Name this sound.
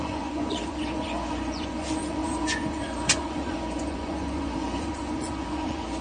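ambience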